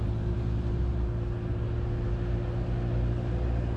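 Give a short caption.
Ford Bronco Sport's engine running at low revs as the SUV crawls along a rough dirt trail, with steady road and tyre noise underneath.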